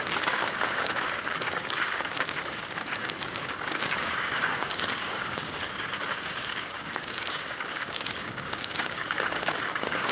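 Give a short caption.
Mountain bike tyres rolling over ice and crusted snow: a continuous crackling hiss.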